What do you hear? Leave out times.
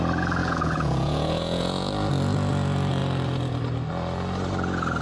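Race motorcycle engine running as the bike laps in tight leaned circles.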